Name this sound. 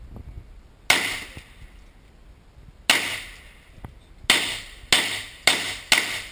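handgun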